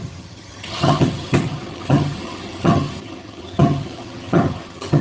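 Repeated sharp knocks against the wall, about nine blows at uneven intervals, as the keypad mounting plate and its wall anchors are being fixed to the wall.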